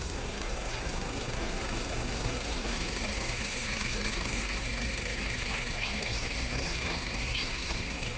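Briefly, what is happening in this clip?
Buses' diesel engines rumbling as they pull slowly past.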